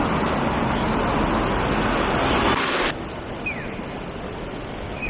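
City street traffic: cars passing a pedestrian crossing with a steady rush of tyre and engine noise. A brief loud hiss comes about two and a half seconds in. After it the noise is lower, and a few short high chirps sound.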